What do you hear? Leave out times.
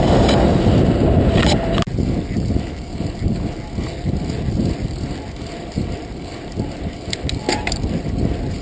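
Full-suspension mountain bike being ridden, heard as wind buffeting the microphone and tyre rumble on pavement and gravel.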